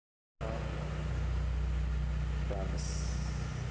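A car engine idling with a deep, steady rumble, cutting in suddenly about half a second in. There is a brief high hiss about three seconds in.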